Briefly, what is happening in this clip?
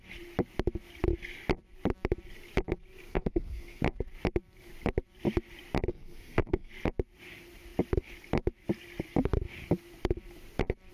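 Underwater pool noise picked up by a submerged camera.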